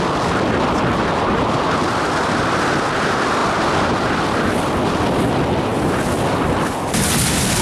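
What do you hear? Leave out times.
Strong wind buffeting the microphone over choppy water: a loud, steady rushing noise.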